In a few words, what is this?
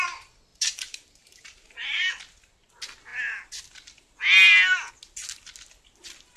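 cat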